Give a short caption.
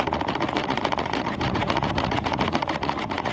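Wind rushing and buffeting over the microphone of a camera hanging under a rising weather balloon, a steady rumbling noise that swells and dips.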